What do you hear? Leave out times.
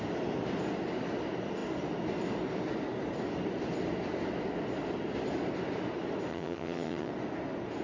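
New York City subway train running along the platform of an underground station.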